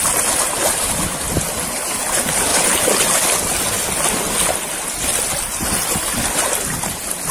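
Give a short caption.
Ocean waves rolling and washing on a shore.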